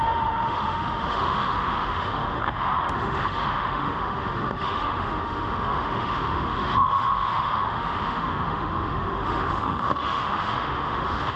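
Steady rushing background noise of an indoor ice rink during play, with a constant high hum and a few faint clicks and scrapes from skates and sticks on the ice.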